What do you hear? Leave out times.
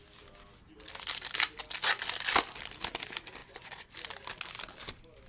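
Foil baseball-card packs being torn open by hand, with the wrappers crinkling in irregular bursts.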